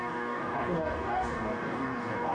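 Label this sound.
electrical buzz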